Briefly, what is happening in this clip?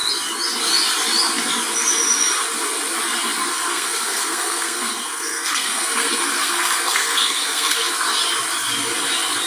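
Steady rush of running water.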